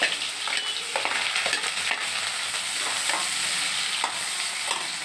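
Chopped onions and green chillies sizzling in hot oil in a metal kadai, stirred with a perforated metal slotted spoon that clinks and scrapes against the pan in short strokes through most of it. The sizzle eases slightly toward the end.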